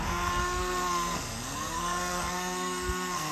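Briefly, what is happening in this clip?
Husqvarna 545FR 46 cc two-stroke brushcutter, fitted with an expansion-chamber exhaust, running at high revs while cutting grass with a nylon cord head.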